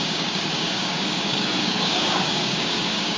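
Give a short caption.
Steady road and engine noise inside a car driving at city speed, heard from the playback of a recorded drive.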